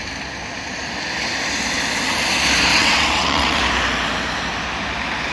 Soundscapes > Urban
auto5 copy
car, traffic, vehicle